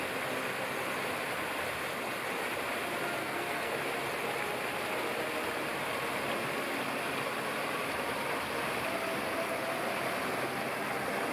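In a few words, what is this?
fountain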